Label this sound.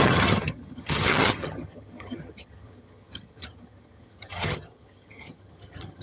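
cat food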